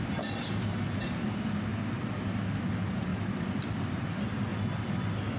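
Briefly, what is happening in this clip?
A few light clinks of metal serving spoons against a stainless steel mixing bowl and a plate as salad is scooped and plated, over a steady low hum.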